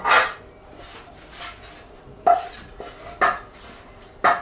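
A plate and a frying pan clinking as food is served from the pan onto the plate: four sharp clinks, about a second apart.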